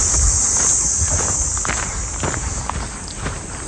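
Footsteps of a person walking on a path, with a steady high-pitched insect chorus in the background.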